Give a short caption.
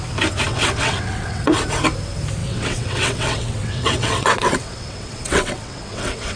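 Kitchen knife slicing raw beef on a wooden cutting board: irregular sharp taps and scrapes of the blade against the board. Insects can be heard faintly and steadily in the background.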